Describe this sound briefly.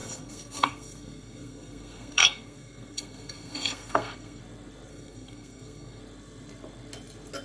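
A kitchen knife tapping and scraping against a ceramic plate as a crumbly baked cake is cut through and a slice lifted out: a handful of scattered clinks and scrapes.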